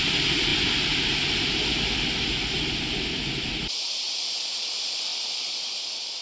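A shallow river running above its normal level over a stony bed: a steady rushing hiss with a low rumble underneath. About three and a half seconds in, the sound cuts to a thinner hiss of water without the rumble, which fades out near the end.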